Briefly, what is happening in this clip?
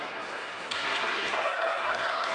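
Ball hockey play in an echoing arena: players calling out over knocks and slaps of sticks and ball.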